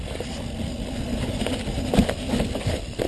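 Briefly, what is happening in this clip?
Mountain bike riding down a rooty forest singletrack.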